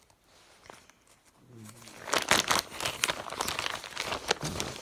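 Clear plastic bag of a cross-stitch kit, with its paper instruction sheet, crinkling as it is handled. It starts about two seconds in, after a quiet start, and runs on as dense, sharp crackling with louder snaps.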